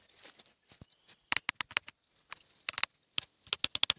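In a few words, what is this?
plastic wrap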